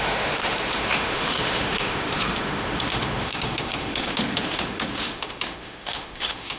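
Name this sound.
keyboard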